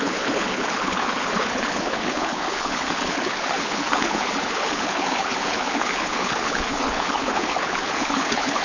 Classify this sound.
Soundscapes > Nature